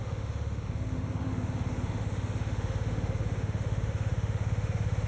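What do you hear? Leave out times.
Motorcycle engine running steadily while riding on the open road, with wind noise on the microphone.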